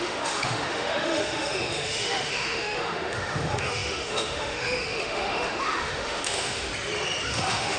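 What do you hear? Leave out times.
Badminton rally: sharp, irregular pops of rackets striking the shuttlecock, over background voices echoing in a large sports hall.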